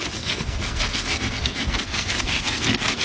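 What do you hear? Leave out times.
Small detailing brush scrubbing wet, soapy paint and the plastic inside a truck's fuel filler door: a continuous scratchy brushing made of many quick strokes.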